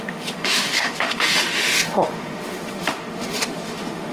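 Shaped sourdough dough being turned over into a floured linen-lined proofing basket and pressed in by hand, with a plastic dough scraper on the table: soft rubbing and brushing with a few light clicks and knocks, and a brief falling tone about two seconds in.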